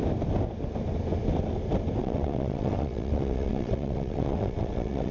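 Wind rushing over the microphone of a motorcycle at road speed, a steady low roar with the bike's engine running beneath it.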